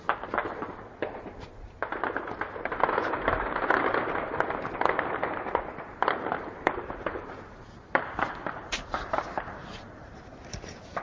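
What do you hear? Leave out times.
Heavy gunfire: many shots cracking in quick, overlapping succession.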